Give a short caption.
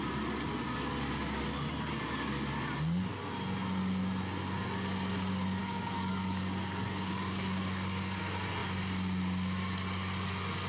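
Kubota DC70 combine harvester's engine running.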